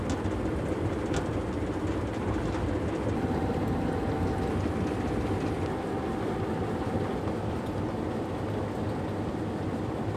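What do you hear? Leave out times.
Electric dough mixer running, its paddles churning crumbly noodle dough in a flour-dusted steel trough: a steady mechanical rumble with faint ticks.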